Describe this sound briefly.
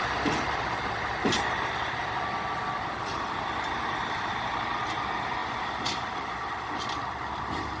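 PKP Cargo SM42 diesel shunting locomotive passing close by and moving away, its engine noise fading steadily. Scattered sharp clicks and knocks from the wheels on the track come through as it goes.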